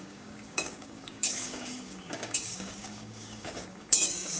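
A spatula stirring and scraping in a metal kadai of raw mango slices simmering in water, with sharp clinks against the pan over a bubbling sizzle. The loudest scrape comes about three and a half seconds in.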